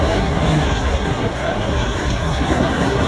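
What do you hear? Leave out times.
Loaded bauxite ore wagons of a long freight train rolling past at close range: a steady, loud noise of steel wheels running on the rails.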